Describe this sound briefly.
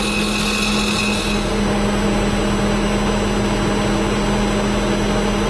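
The 35-year-old Suburban RV propane furnace running, its blower giving a steady hum with a high whine over it, horribly noisy.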